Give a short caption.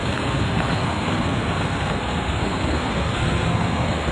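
Steady, even hiss of background noise with no other sound standing out.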